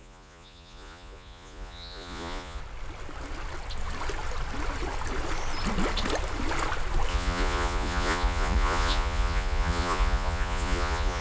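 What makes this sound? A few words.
stream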